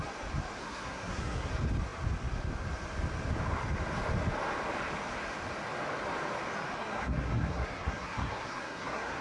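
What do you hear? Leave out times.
Jet engines of Japan Airlines Airbus A350 airliners running on the runway: a continuous rumble with a thin steady high whine over it. Strong gusty wind buffets the microphone in uneven low surges.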